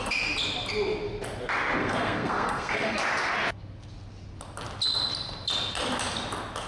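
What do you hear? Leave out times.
Table tennis ball clicking off the table and the players' rackets in quick alternation, with a short high ring on each hit.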